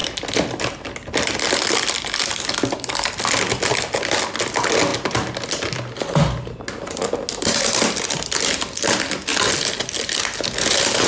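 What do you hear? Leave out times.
Clear plastic shrink-wrap on a cardboard candy box being crinkled and pulled by hand.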